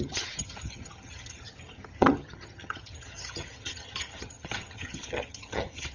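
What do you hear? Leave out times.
Husky and malamute puppies gnawing raw chicken drumsticks, bone and all: a steady run of irregular wet crunches, cracks and clicks.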